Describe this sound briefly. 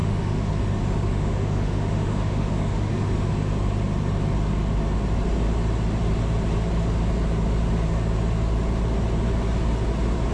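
Cessna 172's single piston engine and propeller droning steadily as heard inside the cockpit.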